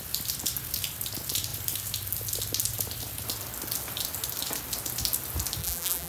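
Freezing rain falling and dripping from icicle-lined eaves: a dense, irregular patter of many small drops.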